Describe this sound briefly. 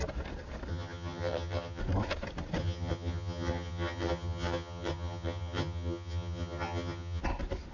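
Irregular clicks, taps and rustling of hands working on wiring and parts at the steering column under a car's dashboard, with a few louder knocks.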